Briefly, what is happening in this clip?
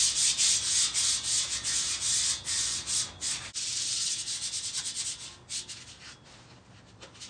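Sandpaper rubbed by hand back and forth over the rusty metal tubes of a car roll cage, a steady scratchy rasp taking surface rust off down to bare metal.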